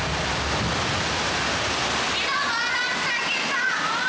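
Steady rushing of water streaming around a walk-through water vortex tunnel. About two and a half seconds in, a wavering voice rises over the water.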